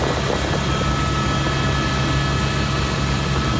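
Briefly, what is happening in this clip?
Helicopter in steady flight: a loud, constant drone of rotor and engine with several steady high whining tones above it.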